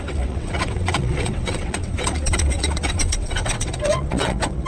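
Spanners and sockets clicking and clinking on the U-bolt nuts of a truck's leaf-spring mount as they are worked by hand: a run of sharp metallic ticks that grows denser and louder about halfway through. A low steady rumble runs underneath.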